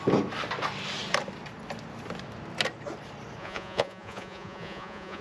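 Four sharp clicks and knocks of hand tools on metal, a second or more apart, as a car battery terminal is reconnected.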